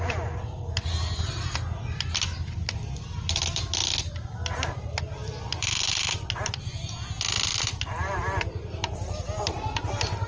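Huina radio-controlled toy excavator's small electric gear motors running as the boom and bucket dig. Loud half-second bursts come as a double about 3.5 seconds in, then once about 5.5 seconds in and once about 7.5 seconds in, over a steady low hum and scattered clicks.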